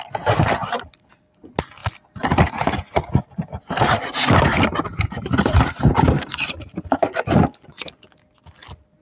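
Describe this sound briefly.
A trading-card box being cut open with a utility knife and its cardboard and plastic wrap torn away, in irregular ripping and scraping strokes.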